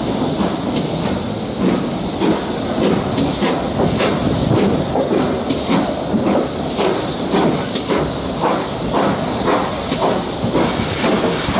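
Steam locomotive exhaust beats from GWR engines heading the train, a regular chuff about twice a second over a steady hiss of steam, heard from a carriage window.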